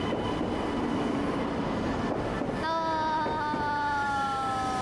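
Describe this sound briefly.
Shinkansen bullet trains moving along the platform, with steady running noise.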